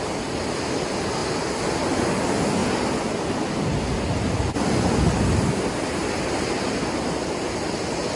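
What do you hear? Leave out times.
Rough Gulf surf breaking on the beach in slow, rising and falling surges, with wind rumbling on the microphone.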